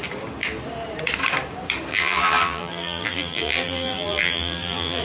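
Miniature remote-control toy car in use: a series of sharp plastic clicks, with a steady high-pitched whine coming in about two and a half seconds in.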